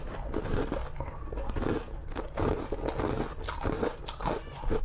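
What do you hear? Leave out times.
Carbonated ice being bitten and chewed: a run of crisp crunches as a porous, frosty ice block is bitten into and crushed between the teeth.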